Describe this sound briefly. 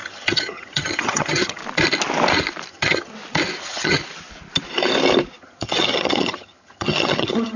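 A prospector's pick chopping and scraping into stony dirt to dig out a metal-detector target.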